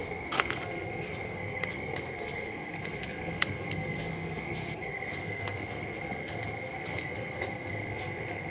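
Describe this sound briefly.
Foil-backed paper crinkling and crackling in the hands as it is folded and creased, in many light clicks.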